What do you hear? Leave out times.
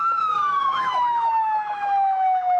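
Several emergency-vehicle sirens sounding at once, their rising and falling wails overlapping.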